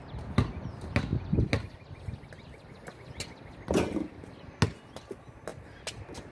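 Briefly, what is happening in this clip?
Basketball bouncing and striking the hoop: many sharp thuds at uneven intervals, a few louder than the rest.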